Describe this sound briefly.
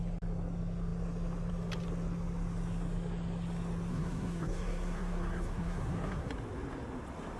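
A steady low motor hum over wind and lapping water.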